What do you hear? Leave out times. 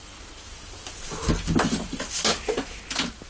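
A cat jumping and clambering on a carpeted cat tree.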